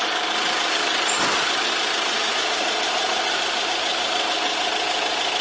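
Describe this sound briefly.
Steady mechanical running hum and whine at a roller brake test bench with a camping car's front wheels on the rollers.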